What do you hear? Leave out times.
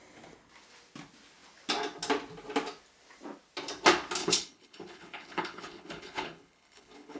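Hands handling a benchtop band saw's plastic housing and fittings: irregular knocks, clicks and rattles while the upper wheel cover is worked open.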